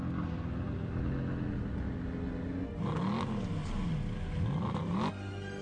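Alfa Romeo car engine revved hard while parked, its pitch rising and falling in about three quick throttle blips, after a few seconds of a steady drone.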